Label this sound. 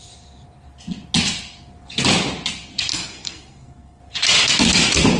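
dog paws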